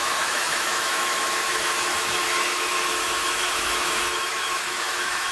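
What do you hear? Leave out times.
KIMO 20V cordless drill running steadily with a drill brush attachment scrubbing wet shower tile: a steady motor whine over the hiss of the bristles.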